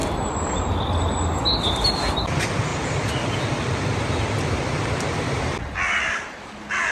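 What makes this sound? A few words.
crow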